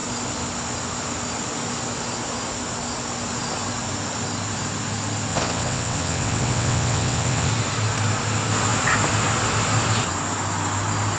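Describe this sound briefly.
Crickets chirping in a steady, high, unbroken trill.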